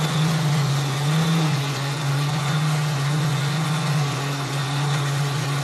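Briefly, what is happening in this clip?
A few light clicks.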